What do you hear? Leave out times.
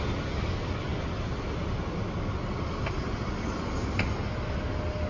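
Street traffic: a steady rumble of bus and car engines with tyre noise.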